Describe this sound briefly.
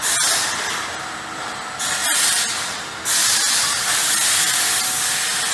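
Pieri AVR 400 ring-type stretch-wrapping line running: a steady machinery din broken by bursts of hissing.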